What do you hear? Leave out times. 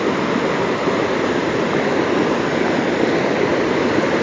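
Steady rushing of a river flowing over stones, growing gradually louder.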